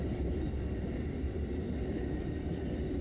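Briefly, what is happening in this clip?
Amtrak passenger train's horn sounding for a grade crossing: a long blast, a short one.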